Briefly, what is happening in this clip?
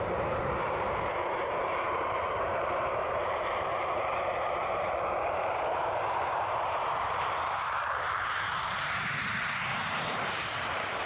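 Loud, continuous jet noise from RAF Eurofighter Typhoon FGR4 jets coming in to land.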